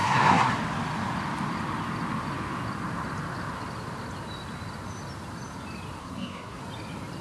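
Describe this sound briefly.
Outdoor ambience in which a motor vehicle goes by.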